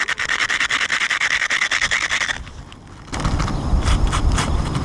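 Two pieces of asphalt shingle rubbed together like sandpaper, a fast even run of gritty scraping strokes, about ten a second, grinding granules off onto wet roofing cement to coat a patch. The strokes stop about two and a half seconds in, then after a brief pause come a few fainter, irregular scratches.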